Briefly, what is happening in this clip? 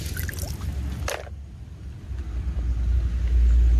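Water splashing and sloshing as muddy plastic toys are rinsed and scrubbed by hand in shallow water.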